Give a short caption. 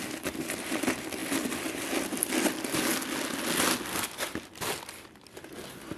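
Tissue packing paper rustling and crumpling in bursts with short pauses, as it is pulled out of a handbag and handled.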